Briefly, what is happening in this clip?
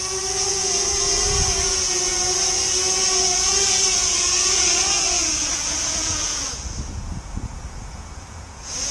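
Fimi Manta tiltrotor drone's two electric motors and propellers hovering with a steady buzzing hum whose pitch wavers as the throttle corrects.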